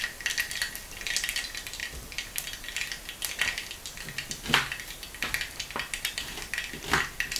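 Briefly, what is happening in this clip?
Small seeds, mustard seeds by the look, spluttering in hot oil in a pan: scattered pops and crackles over a faint sizzle.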